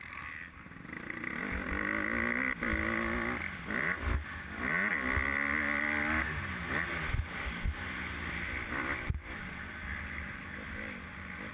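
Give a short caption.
Honda motocross bike engine revving up and dropping off again and again as the rider accelerates, shifts and backs off for corners and jumps, with wind noise over the on-bike microphone. A few sharp knocks stand out.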